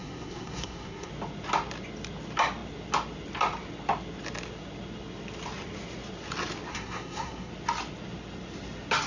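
A plastic piping bag crinkling and ticking in the hand as green buttercream is squeezed out into teardrop shapes. There are several short sharp crackles, most of them between about one and a half and four seconds in, over a faint steady hiss.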